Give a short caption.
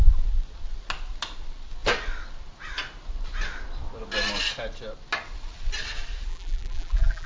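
Metal spatula scraping and clacking on a Blackstone flat-top griddle's steel plate as ground-beef giniling is stirred and piled up, with the food sizzling steadily underneath.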